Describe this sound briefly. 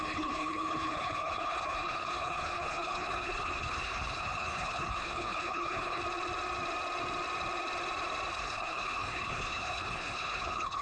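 Axial Yeti XL RC truck's electric motor and gears whining as it drives, with its tyres rumbling on concrete, heard from a camera mounted on the truck.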